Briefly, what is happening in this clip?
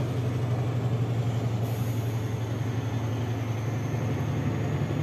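Scania V8 truck engine running under way, heard from inside the cab.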